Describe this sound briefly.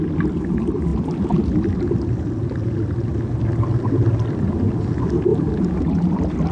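Steady low rumble of underwater ambience, with scattered faint clicks.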